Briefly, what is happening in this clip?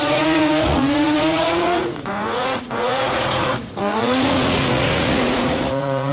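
Rotary-engined Mazda drag cars doing burnouts one after another. The engines are held at high revs with a wavering, buzzing pitch over tyre squeal.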